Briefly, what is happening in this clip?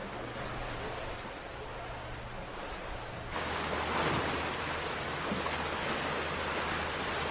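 Water rushing along the hull of a catamaran under way, with a steady low hum underneath.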